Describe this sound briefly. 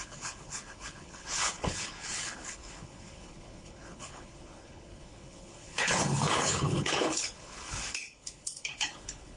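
Kitchen work sounds: scattered knocks and clinks of utensils on a metal pan and of a cleaver and chopsticks on a wooden chopping board.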